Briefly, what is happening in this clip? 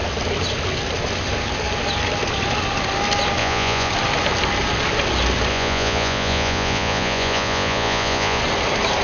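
G-scale garden-railroad train running on outdoor track: a steady rushing hiss with a faint wavering whine.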